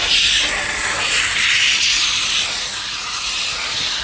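Two sticks of coloured chalk held together, rubbing round a spiral on black paper: a soft scratchy hiss that swells with the strokes, most clearly about half a second in and again near the two-second mark.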